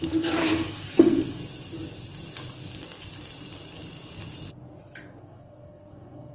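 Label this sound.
spoon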